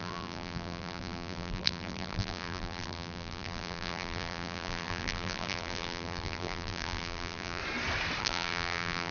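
Steady wind on the microphone over a calm, rocky shoreline with gentle sea water, a faint low hum underneath in the first half and a sharp click about one and a half seconds in.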